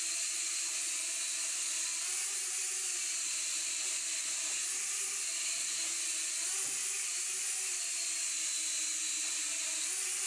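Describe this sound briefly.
Eachine H8C mini quadcopter's small brushed motors and propellers whining steadily as it hovers, the pitch wavering up and down with throttle corrections.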